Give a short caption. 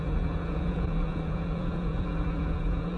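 Aprilia Tuono motorcycle engine running at steady, unchanging revs while riding slowly, with a constant low rumble underneath.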